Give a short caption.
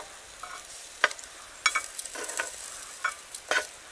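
Metal tongs setting charcoal briquettes one by one onto the bottom of an upturned cast-iron camp oven.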